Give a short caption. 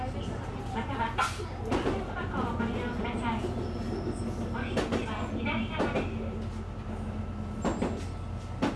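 Running noise inside a KiHa 220 diesel railcar under way: a steady low drone from the engine and running gear.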